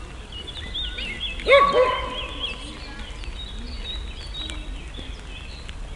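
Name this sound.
dog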